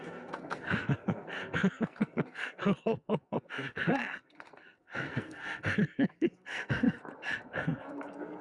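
Fat-tire electric mountain bike clattering over a rooty dirt trail: an uneven run of knocks and rattles with brief falling tones mixed in, and two short drops in level about two and a half and four and a half seconds in.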